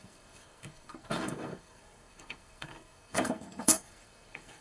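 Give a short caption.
Irregular metal clicks and clinks of a spanner being worked on the nuts of an NSU Special Max 250 engine's alloy crankcase.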